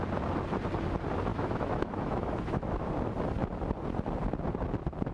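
Wind rushing over the microphone of a moving bass boat, with the steady low hum of its outboard motor underneath.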